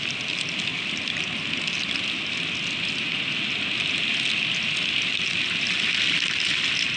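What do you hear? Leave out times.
Freezing rain falling steadily, a constant hiss made of many small ticking drops.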